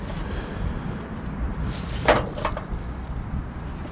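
A few short clicks and knocks of bolts and hand tools being handled and set down: one right at the start and two close together about two seconds in, over a low steady background rumble.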